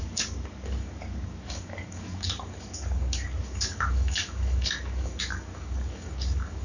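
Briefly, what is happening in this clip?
A person chewing food with the mouth close to the microphone: scattered soft wet clicks and crunches.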